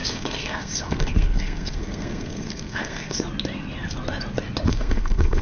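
Soft whispering over small scattered clicks and crackles from nitrile-gloved fingers handling a pimple-popping practice pad.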